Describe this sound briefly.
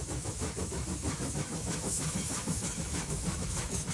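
Steam locomotive running, its exhaust chuffing in a fast, even beat over a steady hiss of steam.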